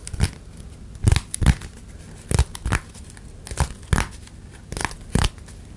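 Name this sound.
cardboard scratching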